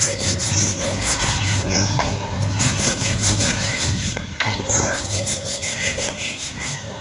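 Toothbrush scrubbing a wet colouring solution into a braided jute carpet: the bristles rasp against the jute fibres in repeated quick strokes.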